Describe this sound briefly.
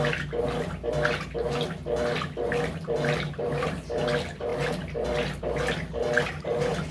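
Brastemp BWT12 top-loading washing machine agitating a full load in water.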